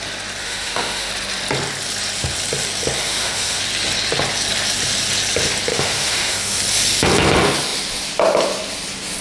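Grated carrot, shiitake mushrooms and ground chicken sizzling in oil in a nonstick wok, with a wooden spatula knocking and scraping against the pan as it stirs. There is a louder rush of noise about seven and a half seconds in.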